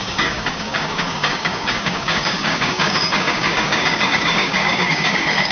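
5-inch gauge Manor class model steam locomotive working under way, its exhaust giving a loud, sharp beat several times a second that quickens slightly as it gets going. The loud exhaust comes from a specially made blast pipe, with the engine only lightly loaded.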